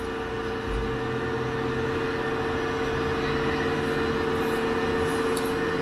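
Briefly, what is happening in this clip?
Steady electrical hum and whir of a Cirrus SR20's cockpit avionics powering up: one steady mid-pitched tone.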